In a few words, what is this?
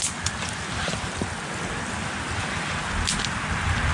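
snapping sticks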